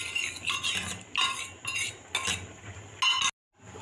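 Steel ladle stirring milk in a metal kadhai, scraping and clinking against the pan in a run of short, sharp knocks. The sound cuts out for a moment near the end.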